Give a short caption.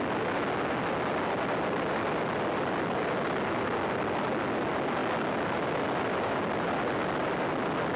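The inverted six-cylinder Walter Minor engine of a Zlin Z-326 Trener Master running steadily in flight, buried under heavy wind noise rushing over the microphone.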